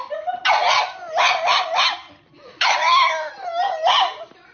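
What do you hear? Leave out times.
Pug vocalizing in high, wavering whines and howls.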